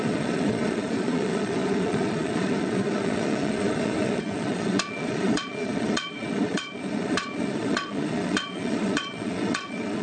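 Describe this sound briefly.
Hammer blows driving a hot punch and drift through a glowing Damascus billet to open a hatchet eye, each strike ringing steel on steel.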